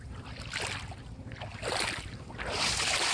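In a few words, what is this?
water splashing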